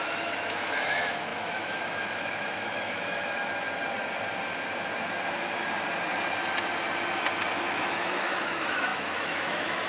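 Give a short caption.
Fiat-Hitachi D180 crawler bulldozer at work: its diesel engine running steadily under the clatter and squeal of its steel tracks.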